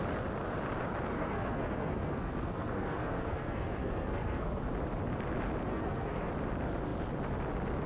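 Strong wind buffeting the microphone, over surf washing against shoreline rocks.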